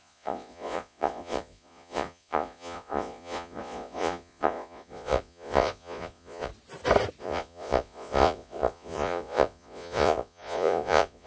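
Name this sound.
woodworking hand tool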